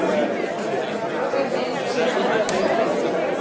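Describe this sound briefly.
Audience chatter in a large hall: many people talking at once, with no single voice standing out.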